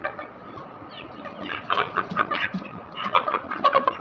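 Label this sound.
chicken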